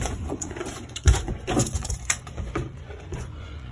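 Irregular knocks and scuffs of someone moving about on a debris-strewn basement floor, the loudest a sharp knock about a second in, over a low steady hum.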